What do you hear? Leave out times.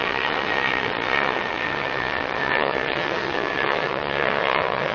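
Airbus A319 jet airliner climbing out after takeoff, its engines at climb thrust: a steady jet roar with a high whine that slowly falls in pitch and fades late on.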